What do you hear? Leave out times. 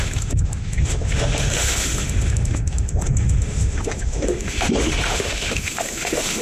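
Hooked fish thrashing at the water's surface: irregular splashes and sloshing water.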